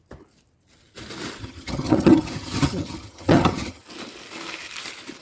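Thin plastic food bag crinkling and rustling as ground beef is bagged and the bag is handled and twisted shut. It starts after a second or two of quiet, with two louder knocks in the middle.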